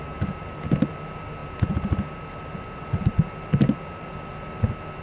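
Keystrokes on a computer keyboard: irregular single and paired key clicks with short pauses between them. A faint steady thin tone runs underneath.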